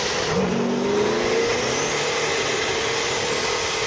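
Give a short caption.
Twin-turbo 572 cubic inch big-block V8 of a 1969 Camaro.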